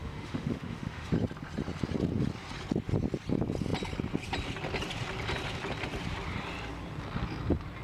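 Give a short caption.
Chairlift carrier passing over a tower's CCM roller assembly.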